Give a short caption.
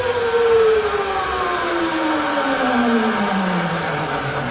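Zipline trolley's pulley wheels running along the steel cable: a whine over a rushing noise, its pitch falling steadily as the trolley slows.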